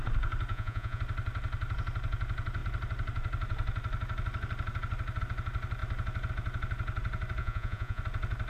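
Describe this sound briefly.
ATV engine idling steadily.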